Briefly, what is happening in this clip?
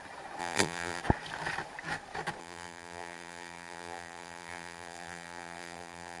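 Kayak paddling in sea water: splashing from the paddle strokes over steady lapping water.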